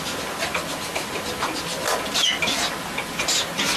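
Dry-erase marker drawing short dashed strokes on a whiteboard: light taps and brief squeaks of the felt tip on the board, with one sharper tap about two seconds in.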